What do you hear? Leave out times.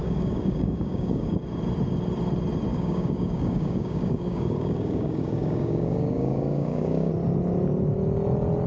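KTM 1290 Super Duke R's V-twin engine running under way.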